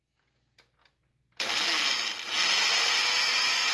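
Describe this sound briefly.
Vintage Walita blender motor driving its small grinder jar, grinding hard toasted bread into breadcrumbs.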